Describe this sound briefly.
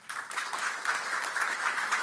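Audience applause.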